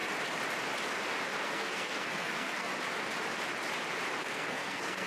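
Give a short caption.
Concert-hall audience applauding steadily.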